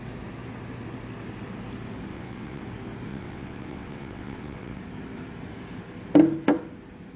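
A blender jug knocked twice against a steel bowl near the end, two sharp strokes close together, over a steady low hum.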